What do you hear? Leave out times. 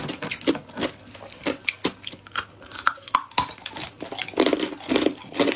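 Crushed ice crunched between the teeth in quick, irregular crackles, mixed with the crinkle of a plastic zip-lock bag as fingers dig pieces of ice out of it.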